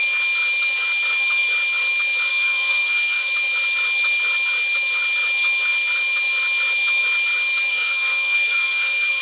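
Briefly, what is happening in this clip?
HTM1325 CNC router spindle running at high speed with a steady high-pitched whine.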